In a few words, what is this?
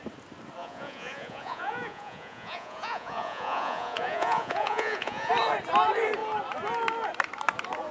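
shouting voices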